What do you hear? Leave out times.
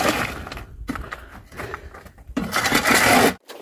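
A shovel scraping into gravel in a pickup truck bed and tossing it out onto a pile.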